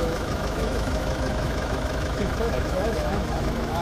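A car engine idling close by, a steady low hum, with faint voices of a crowd in the background.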